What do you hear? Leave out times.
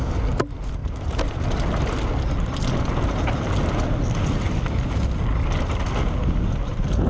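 Mountain bike descending a dirt trail at race speed: heavy wind buffeting on the helmet or chest camera's microphone, over tyre noise on dirt and constant rattles and knocks from the bike as it hits bumps.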